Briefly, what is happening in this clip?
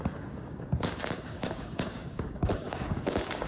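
245-shot firework cake firing, a rapid string of launch reports and bursts.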